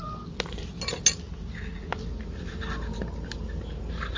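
Light clicks and scrapes of a plastic keyless drill chuck and drill being handled as the chuck is fitted onto the drill, with one sharper knock about a second in.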